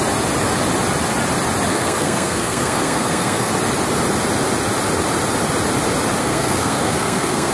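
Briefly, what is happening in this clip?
Steady rushing of water pouring over a stepped cascade and churning through rocky rapids below a waterfall.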